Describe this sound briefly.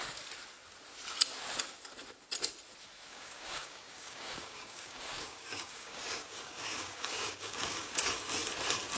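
A 1-inch auger bit turned by a hand brace boring into a wooden block: a continuous rasp made of a dense run of small clicks as the bit shaves the wood.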